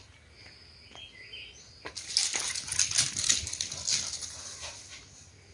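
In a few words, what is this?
dog paws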